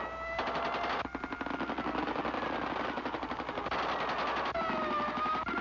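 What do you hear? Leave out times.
Rapid machine-gun fire in long bursts broken by short pauses, over a wailing siren-like tone that slides down and back up.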